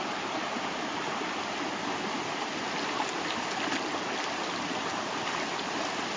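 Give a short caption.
Shallow rocky stream rushing steadily over stones.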